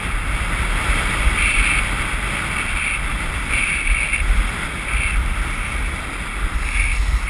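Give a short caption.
Wind buffeting the microphone during a downhill run, with a steady hiss and scrape of edges sliding over groomed, packed snow that swells and fades with the turns.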